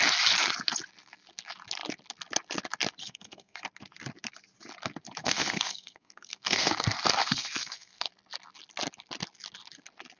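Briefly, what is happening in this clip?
Basketball trading card packs being opened: plastic-foil wrappers torn and crinkled in three longer bursts, with many short clicks and snaps between them.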